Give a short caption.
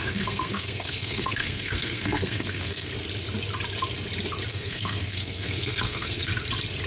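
Kitchen tap running steadily onto a roasted red pepper and into a plastic tub in a stainless-steel sink, water splashing as fingers rub the charred skin off under the stream.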